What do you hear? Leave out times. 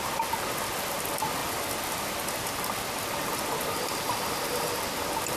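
Underwater reef ambience heard through a camera housing.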